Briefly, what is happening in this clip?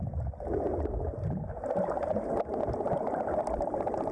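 Muffled, steady rushing and gurgling of water, heard with the camera underwater, with no distinct events.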